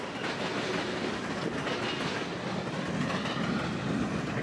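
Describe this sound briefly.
Open-top coal hopper cars of a long freight train rolling by, steel wheels clattering steadily over the rail joints.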